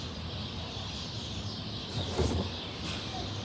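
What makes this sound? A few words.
phone handling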